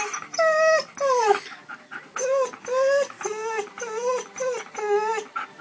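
Siberian husky whining and crying: a string of about seven short, wavering high whines, one sliding down in pitch about a second in.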